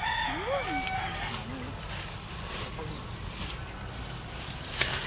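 A chicken gives a short rising-and-falling call about half a second in, over a steady high-pitched insect drone. Two sharp clicks come close together near the end.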